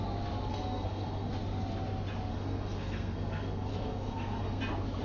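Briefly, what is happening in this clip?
London Underground Hammersmith & City line train heard from inside the carriage.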